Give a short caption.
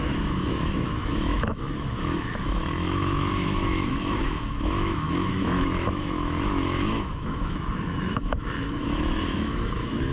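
Yamaha dirt bike engine running hard under the rider, its revs rising and falling constantly with the throttle, with a couple of brief drops in the revs.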